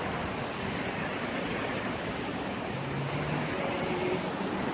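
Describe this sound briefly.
Steady road traffic noise, with the hum of passing vehicle engines coming and going over a continuous rush of tyres and air.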